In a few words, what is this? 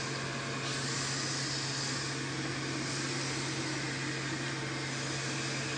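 blower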